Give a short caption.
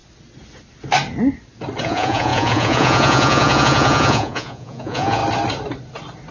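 Brother computerized sewing machine stitching a seam through a tote bag's boxed corner.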